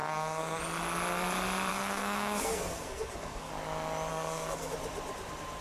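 Turbocharged 1JZ straight-six of a Toyota Chaser Tourer V pulling under acceleration: the engine note climbs slowly with a rising turbo whistle over it. Both cut off sharply about two and a half seconds in as the throttle is lifted, and the engine then runs on lower and quieter.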